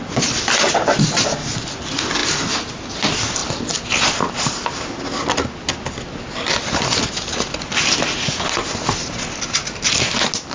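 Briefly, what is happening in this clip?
Paper instruction leaflets being handled and unfolded: irregular rustling and crinkling.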